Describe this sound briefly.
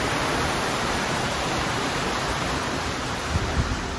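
Shallow stream rushing over rocks below a footbridge.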